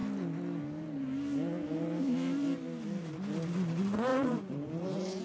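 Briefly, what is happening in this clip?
Several rallycross cars racing on the circuit, their engines revving and dropping in pitch as they accelerate, shift and brake past, over a steady engine drone.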